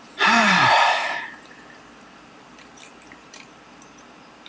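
A man's loud, breathy, wordless vocal burst lasting about a second, dropping in pitch as it fades. It follows a short hissing breath in.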